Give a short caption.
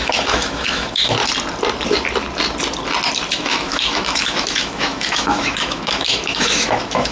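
Wet, squishy sounds of hands mixing rice with egg curry, with fingers scraping and tapping on plates and light clinks of dishes: a steady patter of many small clicks.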